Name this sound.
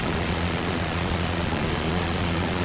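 background noise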